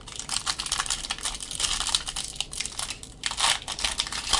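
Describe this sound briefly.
Plastic wrap and foil wrapper of an Obsidian football card box being torn open and crinkled by hand.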